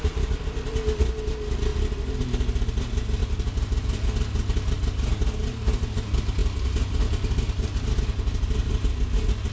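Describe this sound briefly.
Rotax 800 two-stroke snowmobile engine idling just after a cold start, its revs wavering up and down.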